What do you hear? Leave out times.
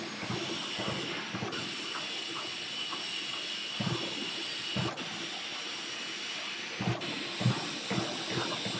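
Factory workshop noise: a steady hiss with irregular short knocks and clatter, broken by several abrupt cuts.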